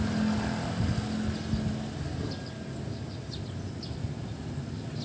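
A vehicle engine idling, a low steady hum; a slightly higher tone in it fades out about two seconds in.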